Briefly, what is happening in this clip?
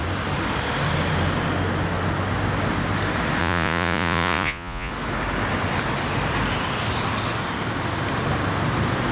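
Steady city road traffic.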